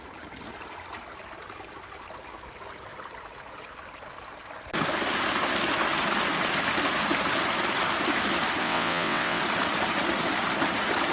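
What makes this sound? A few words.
stream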